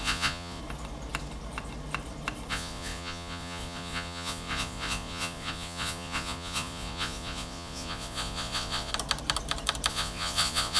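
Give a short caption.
Stock stabilizers of a Monstargear XO v2 keyboard, with no switches fitted, pressed over and over under the spacebar and a shift keycap, giving runs of rapid clacks with short pauses between them. This is the stabilizers after lubrication, their wires greased with Permatex.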